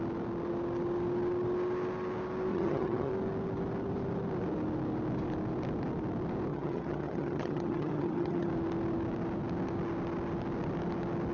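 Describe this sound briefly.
Police cruiser's engine pulling hard at high speed, heard from inside the cabin over heavy road and wind noise.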